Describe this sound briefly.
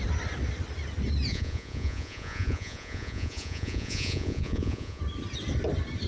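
Wind buffeting the microphone in uneven gusts, with scattered short, high chirps and calls from animals in the trees.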